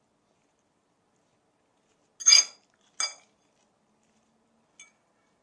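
Metal fork clinking against a salad plate: two sharp, ringing clinks about two and three seconds in, then a faint one near the end.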